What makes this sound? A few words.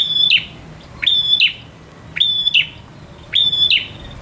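tailorbird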